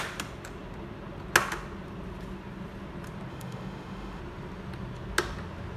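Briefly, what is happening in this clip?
Four sharp plastic clicks with a few lighter ticks after them, from hands and a tool working on a laptop's plastic casing.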